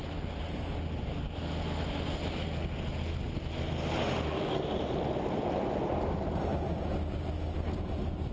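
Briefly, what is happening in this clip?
Wind buffeting a bicycle-mounted camera's microphone over the steady hum of the bike rolling on the road.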